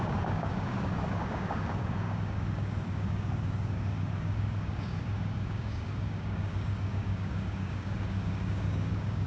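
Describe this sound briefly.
Steady low drone of urban background noise.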